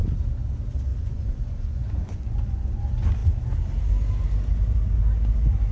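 Low, steady rumble of a car driving slowly, heard from inside its cabin.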